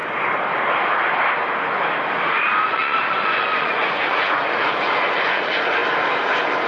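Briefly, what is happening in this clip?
Wide-body jet airliner's engines, a steady noise growing louder throughout.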